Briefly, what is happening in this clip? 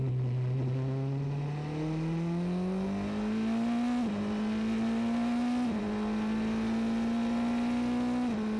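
Engine of a single-seater formula racing car heard from the cockpit, running hard at steady loudness. Its pitch sinks and climbs as the car brakes and accelerates, with small sudden jumps at the gear changes.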